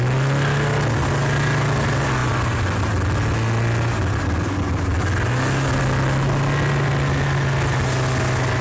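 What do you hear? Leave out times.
Snowmobile engine running loud and close, its pitch rising and falling several times as the throttle is opened and eased off.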